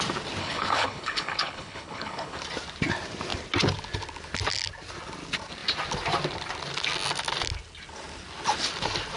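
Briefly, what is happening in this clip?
Irregular knocks, scrapes and crunches as a motorcycle moves slowly over a rutted dirt trail: bumps jolting the bike and handlebars and brush rubbing against it, with about five louder jolts. No steady engine note stands out.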